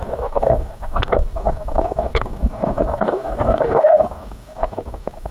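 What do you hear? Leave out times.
Muffled underwater sound from a submerged action camera: irregular knocks, bumps and gurgles as a hooked carp is brought in beside the landing net.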